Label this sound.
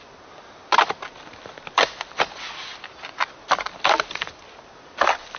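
impacts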